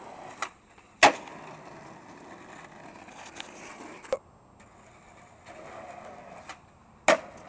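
Skateboard wheels rolling on asphalt, with two loud clacks of the board hitting the ground, about a second in and near the end, and a lighter click around the middle.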